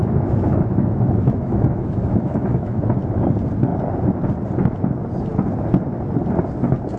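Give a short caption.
Aerial fireworks shells going off in a dense, continuous barrage of rumbling booms and crackles.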